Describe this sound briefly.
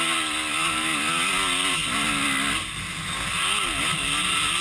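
Onboard sound of a racing quad's engine running hard, revving up and falling off again and again, with rushing wind on the microphone. The revs drop off briefly a few times.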